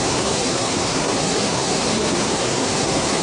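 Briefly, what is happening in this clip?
Steady, even rushing noise outdoors, like fast water.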